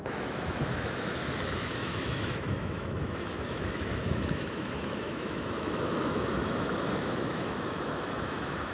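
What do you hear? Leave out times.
Steady wind rushing across the microphone over the continuous wash of surf breaking on a beach.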